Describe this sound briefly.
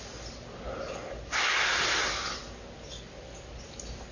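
A person blowing air onto a freshly cleaned laptop CPU to dry it.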